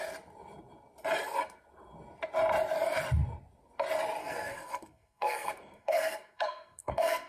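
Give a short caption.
Knife blade scraping finely chopped apple, pickle and egg off a wooden cutting board into a bowl: a run of short, irregular rasping strokes, with a dull knock now and then.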